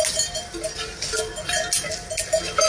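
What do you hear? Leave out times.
Scattered sharp clicks and snaps as a fire is lit in the firebox at the base of a metal samovar. Behind them runs a faint, rapid tinkle of cowbells on grazing livestock.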